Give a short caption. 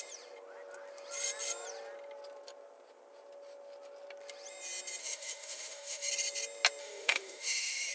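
A maple chess pawn spinning on a wood lathe, cut with a carbide turning tool in repeated passes: a scraping hiss of shavings that comes and goes.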